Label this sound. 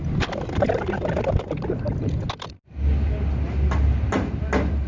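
truck cab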